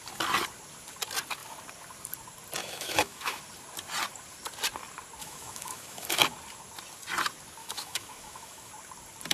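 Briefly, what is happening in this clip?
Steel trowel spreading and smoothing wet cement mortar over a brick wall: a string of wet scraping and smearing strokes.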